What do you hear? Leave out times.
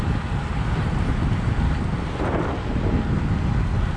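Wind rushing over the microphone of a camera riding on a moving road bike: a steady low buffeting rumble with no letup.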